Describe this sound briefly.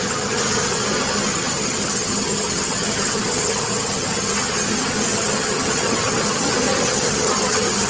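Honey bees flying in and out at the entrance of a nuc hive: a steady, slightly wavering hum of many wings.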